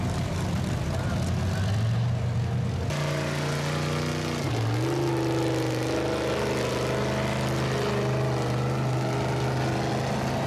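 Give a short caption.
Engines of off-road vehicles in deep mud: a lifted mud truck and an ATV running and revving, the engine note rising and falling again and again with the throttle.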